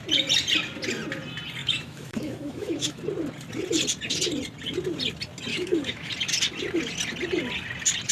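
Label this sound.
pigeon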